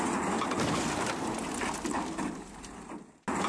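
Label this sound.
truck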